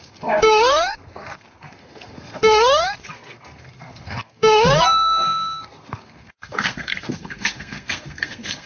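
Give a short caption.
Dog vocalising.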